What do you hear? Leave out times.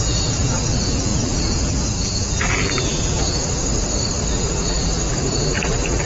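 Crickets chirping steadily in a continuous high buzz.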